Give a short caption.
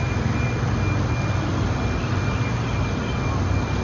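Outdoor park ambience.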